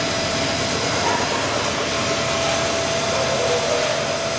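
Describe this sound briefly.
Industrial coffee grinder running steadily.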